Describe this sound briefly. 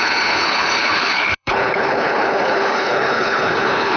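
Electric rebar machine's motor running steadily.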